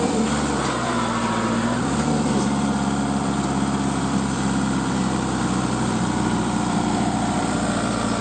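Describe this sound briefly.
Kubota L4508 4x4 tractor's diesel engine running hard under load while stuck in mud, its engine speed falling and rising again several times.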